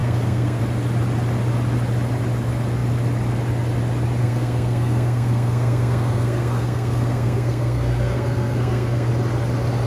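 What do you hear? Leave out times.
Hot tub jets running: a steady low pump hum over the rush of churning water.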